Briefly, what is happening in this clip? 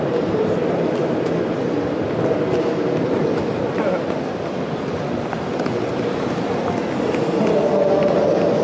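Indistinct crowd chatter, many voices at once filling a large hall.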